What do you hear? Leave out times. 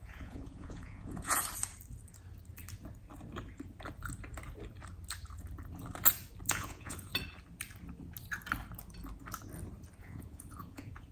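A person chewing and biting into chicken wings.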